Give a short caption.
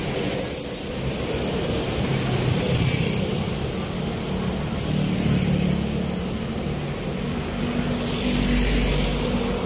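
Street traffic heard from a moving motorcycle: engines running.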